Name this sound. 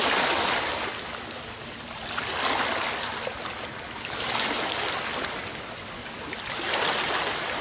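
river rapids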